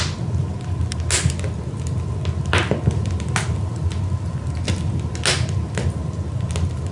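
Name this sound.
crackling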